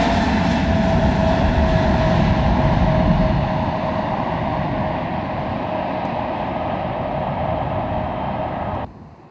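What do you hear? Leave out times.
Boeing 777 jet airliner taking off at full thrust.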